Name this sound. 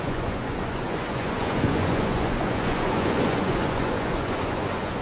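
aquarium water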